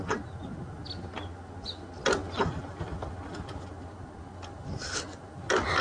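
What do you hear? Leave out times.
A Honda Activa scooter being kick-started.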